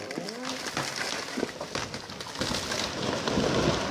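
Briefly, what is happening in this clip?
Big fir tree coming down: a run of sharp cracks and snaps of breaking wood.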